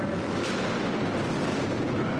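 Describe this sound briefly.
Several Harley-Davidson police motorcycles' V-twin engines running as the bikes ride past in formation, a loud, steady low rumble with the throttle rising a little now and then.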